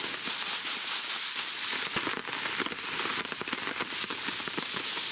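Heavy rain falling steadily on a tarp and an umbrella, a dense crackle of drops.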